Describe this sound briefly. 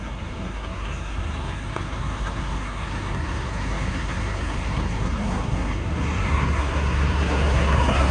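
A four-wheel-drive vehicle's engine running steadily.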